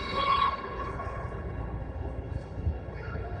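A young child's high-pitched squeal, held for about a second at the start, over a steady background of crowd chatter.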